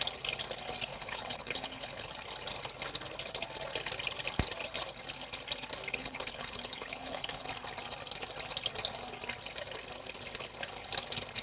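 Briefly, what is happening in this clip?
Two thin streams of water pouring steadily onto a water surface, splashing and trickling without a break.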